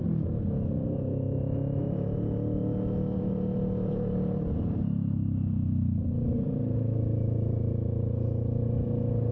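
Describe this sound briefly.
Motorcycle engine heard from the rider's position while riding. It rises in pitch as it accelerates, drops back sharply several times, and runs steadily in between.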